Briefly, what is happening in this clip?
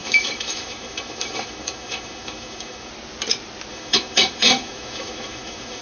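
A screwdriver tightening the screws of the metal AMD mounting clip on a CPU tower cooler, giving scattered light metal clicks and ticks.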